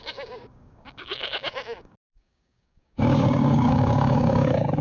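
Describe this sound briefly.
A run of animal calls. It opens with a young goat bleating a few short times.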